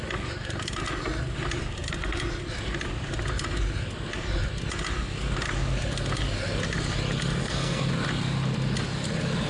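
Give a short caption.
A vehicle engine running steadily under load.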